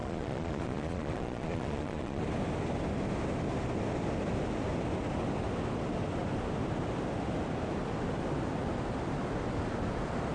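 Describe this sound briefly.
Steady, unbroken wash of ocean surf and falling rain on a sandy beach.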